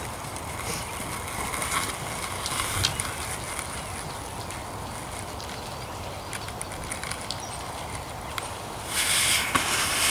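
Horse trotting on a soft arena surface, its hoofbeats faint scattered thuds and ticks under steady outdoor background noise. A brief louder hiss lasts about a second near the end.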